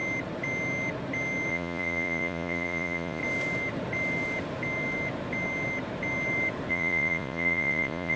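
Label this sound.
reversing beeper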